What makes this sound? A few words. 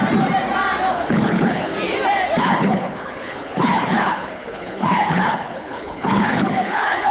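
chanting voices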